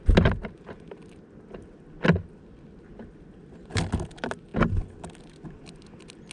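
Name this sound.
birds feeding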